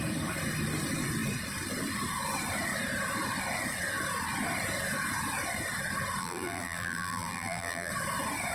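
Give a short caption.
Steady loud industrial rumble as a crane-held ladle pours molten iron into a steelmaking converter.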